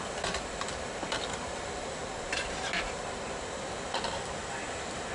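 Metal slotted spatula clinking against a metal steamer pot as pan-fried oyaki are set on the steamer rack: about five sharp, separate clinks, the loudest about three seconds in.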